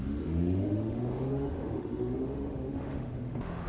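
A road vehicle's engine accelerating in street traffic: its pitch rises over the first second or so, then holds and slowly falls. Near the end the sound switches abruptly to a steady hum of traffic.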